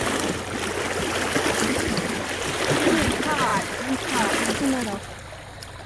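Mountain creek water running steadily, with short stretches of voices partway through.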